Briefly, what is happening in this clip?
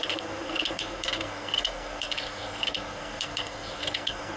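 Small hard clicks and taps of a 3D-printed UV-resin model unicycle's parts knocking together as it is handled and worked in gloved hands.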